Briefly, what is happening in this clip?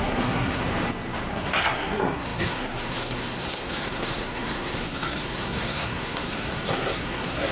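Shellfish in scallop shells sizzling on a wire grill over hot coals, a steady crackling hiss.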